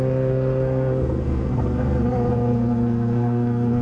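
Honda CB600F Hornet's inline-four engine running at steady cruising revs while the bike is ridden, its pitch holding nearly constant. Wind rumble on the microphone sits underneath and strengthens about a second in.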